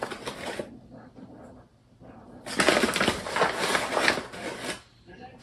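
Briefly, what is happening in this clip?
Paper flour sack rustling and crinkling as a cup scoops flour out of it and tips it into a ceramic mixing bowl.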